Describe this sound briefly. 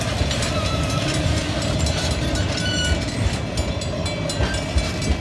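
Napa Valley Wine Train passenger cars rolling past on the rails.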